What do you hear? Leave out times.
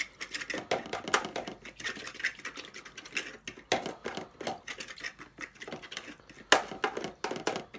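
A few separate clicks as pink rock salt goes into the marinade.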